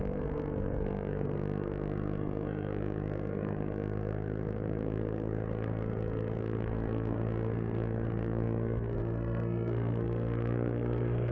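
Motorcycle engine running at a steady cruise under wind and road noise, getting a little louder near the end.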